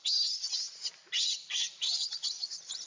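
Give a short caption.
Baby macaque screaming in a rapid string of shrill, high-pitched cries, many of them rising in pitch, with short gaps between bursts.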